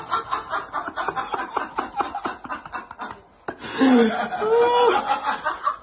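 A person laughing in a rapid, breathy snicker for about four seconds. After a brief break, a voice makes a few drawn-out sounds that rise and fall in pitch.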